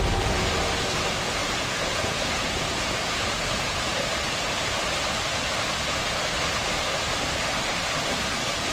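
Steady rush of water, an even hiss with little low rumble.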